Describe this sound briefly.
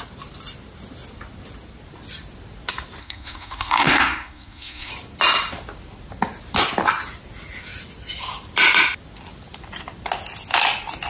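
Small plastic toy containers clicking and snapping open, and glitter and sprinkles shaken out of them into a glass dish: irregular clicks, rattles and rustles with short pauses between.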